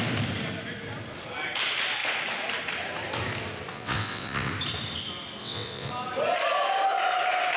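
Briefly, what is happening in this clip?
Live men's basketball game in a gym: the ball bouncing on the hardwood court amid players' shouts and calls, echoing in the hall.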